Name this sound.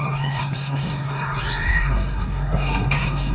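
cat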